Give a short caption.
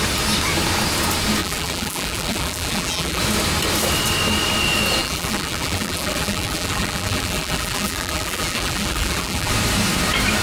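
Dried palm-leaf strips rustling and crackling as they are bent and tucked into a woven mat, with a few sharper crackles scattered through.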